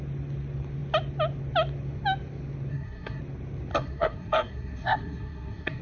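Rose-ringed parakeet giving short, harsh squawks while it is held and stroked: two quick runs of four calls, a second or so apart, over a steady low hum.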